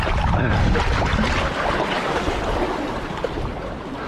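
Seawater washing and trickling over shoreline rocks, with some wind on the microphone, growing fainter toward the end.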